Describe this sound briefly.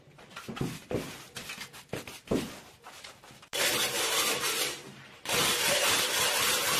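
A stiff hand brush sweeping grit and debris off a bare concrete window-sill base: separate scraping strokes.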